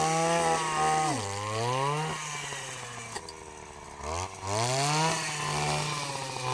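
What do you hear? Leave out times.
Zenoah Komatsu BC4500 two-stroke brushcutter engine running at high revs while cutting grass. Its pitch dips and climbs again about a dozen times as it works.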